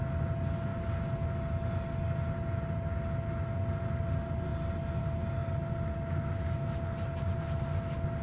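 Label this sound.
machine hum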